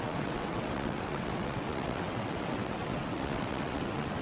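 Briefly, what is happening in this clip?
Fast mountain stream rushing over rocks in a steady, loud wash of whitewater.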